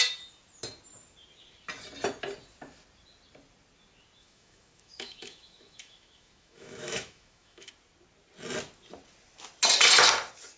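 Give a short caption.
Workshop handling noises: wooden blocks and tools being moved, set down and rubbed or scraped against the bench, in irregular short bursts with quiet gaps between.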